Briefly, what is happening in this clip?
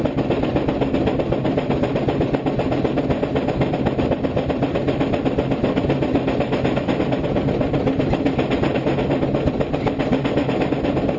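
110 hp Case steam traction engine running belted to a brake (dynamometer) under load, its exhaust chuffing out the stack in a steady, unbroken beat.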